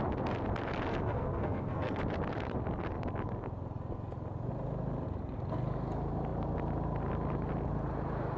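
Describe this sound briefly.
Motorcycle riding along a road: a steady low engine hum under wind rushing and buffeting on the microphone.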